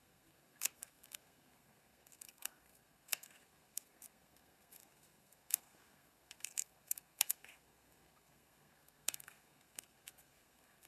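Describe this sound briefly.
Small craft scissors snipping a scrap of fabric: short, sharp snips at irregular intervals, some coming in quick runs of two or three.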